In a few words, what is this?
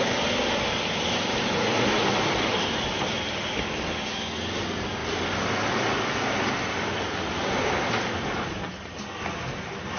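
SUV engine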